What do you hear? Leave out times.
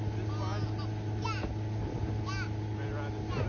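Motorboat engine running with a steady low hum, while voices call out briefly over it several times.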